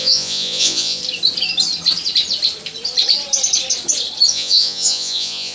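Purple-throated sunbird singing: a fast, nearly unbroken run of short, high chirps and twittering notes.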